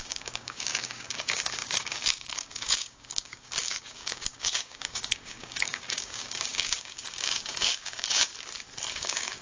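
Gift wrapping paper crinkling and tearing as hands peel it open, in quick, irregular rustles that go on throughout.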